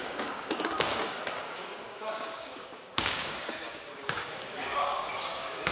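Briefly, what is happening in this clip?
A nohejbal ball being kicked and bouncing on a wooden sports-hall floor: a series of sharp thuds that echo around the hall.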